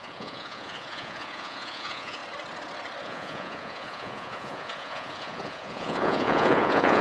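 BR Class 33 'Crompton' diesel locomotive running under power as it approaches with a train of coaches, its engine drone steady at first, then growing much louder about five and a half seconds in as it draws close.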